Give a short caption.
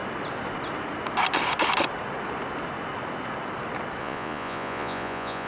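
Steady outdoor background rush with a small songbird singing short phrases of quick, high notes, repeated several times.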